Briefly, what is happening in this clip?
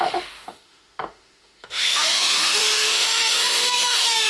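A handheld electric power tool cutting wood. Its motor whine drops in pitch each time it bites into the work and rises again as it eases off.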